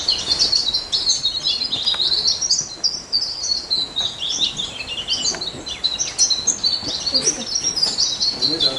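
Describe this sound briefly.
A flock of small birds chirping constantly, many short high-pitched calls overlapping without a break.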